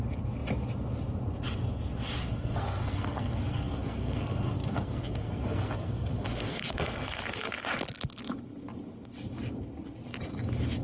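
Clicks, scrapes and clatter of metal suspension parts and tools being handled while a control arm is pulled over and bolted in. A steady low hum underneath drops away about seven seconds in. The loudest scraping comes from about six to eight seconds in and again near the end.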